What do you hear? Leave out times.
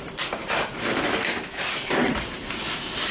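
Polystyrene foam packaging blocks being handled and shifted in a cardboard box.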